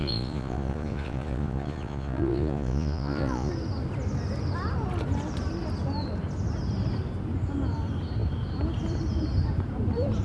Kingston upon Thames, Canbury Gardens - Canbury Gardens
Sony PCM D100. Canbury gardens at noon. Lot of people walking, trains passing, plains and dogs - usual elements of London soundscape. Tiny amount of EQ added to cut the wind noise.
Kingston upon Thames, UK